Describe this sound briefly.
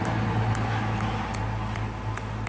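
Pages of a paper pad flicking off the thumb one after another.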